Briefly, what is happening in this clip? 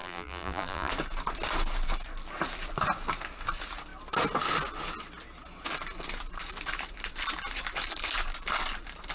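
Plastic wrapping and a foil trading-card pack wrapper from a Topps Inception box being torn open and crinkled by gloved hands: an uneven run of sharp crackles and short rips.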